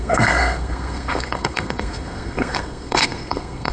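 Scuffs, scrapes and sharp clicks of a person clambering and feeling around in a small sandstone cave, with a short rustle near the start and two clusters of knocks later on.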